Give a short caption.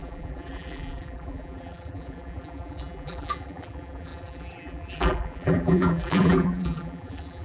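Metal parts and tools knocking and clanking during the fitting of a train-horn air tank and its mounting brackets.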